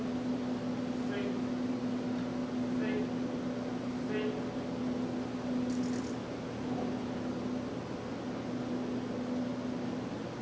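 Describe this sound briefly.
A steady mechanical hum with one strong constant low tone, like a ventilation fan or heater running, with a few brief faint sounds over it.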